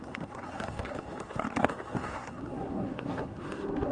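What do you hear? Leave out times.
Handling noise from a phone's built-in microphone rubbing and bumping against clothing: scattered clicks, knocks and rustling.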